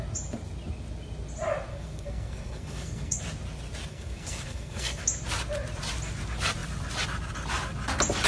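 A dog making a few brief whines, with scattered clicks and taps that come more often near the end.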